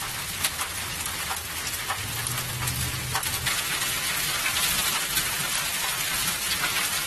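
Light rain falling, a faint steady hiss with scattered ticks of individual drops.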